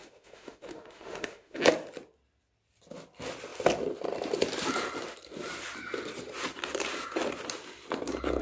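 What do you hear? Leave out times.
A cardboard parcel being torn open: packing tape and plastic wrapping cut with a knife and ripped and peeled off, with crinkling, scraping and a few sharp knocks.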